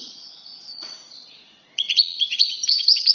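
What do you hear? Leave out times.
European goldfinch singing: long phrases of rapid twittering and trills, broken by short pauses, about five phrases in all.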